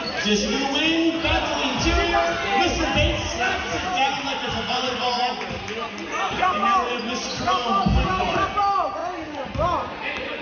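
A basketball bouncing on a hardwood gym floor as it is dribbled during play, a thump every second or so, under the constant chatter of spectators echoing in a large gym.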